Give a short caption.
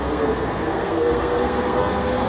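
Train running through a station.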